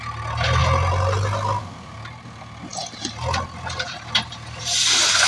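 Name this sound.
backhoe loader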